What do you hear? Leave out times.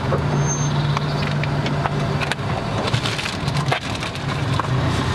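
Steady traffic and street noise with low rumbles that swell and fade, and a few sharp clicks as patch-cable plugs are pushed into the line card's ports and latch.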